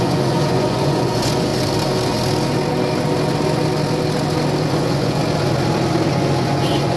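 Sugarcane juice crusher machine running, its motor giving a loud, steady hum.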